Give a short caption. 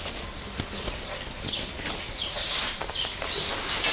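Kittens mewing faintly.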